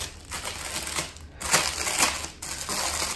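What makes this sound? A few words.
plastic bag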